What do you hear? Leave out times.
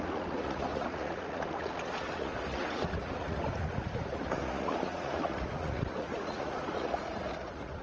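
Lagoon water washing and splashing, with wind buffeting the microphone.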